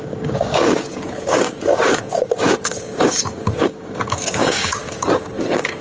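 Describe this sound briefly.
Packed freezer frost being bitten and chewed: many sharp, irregular crunches, mixed with some scraping of the frost.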